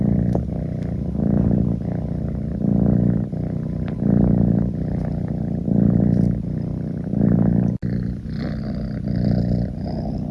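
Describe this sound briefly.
A British Shorthair tabby kitten purring close up, a steady rumbling purr that swells and fades with each breath.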